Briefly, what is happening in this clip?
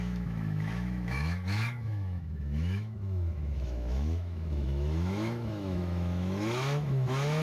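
Mitsubishi Galant GSLi engine being revved while stationary: repeated quick blips of the throttle.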